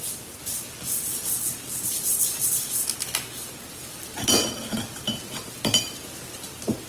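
Watercolour brushes stroking softly on paper, then two sharp clinks with a brief ring about a second and a half apart, and a light knock near the end, from a paintbrush tapping the water cup.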